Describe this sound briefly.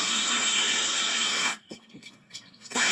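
Cordless 20 V circular saw running and cutting through a plywood sheet, a steady whir.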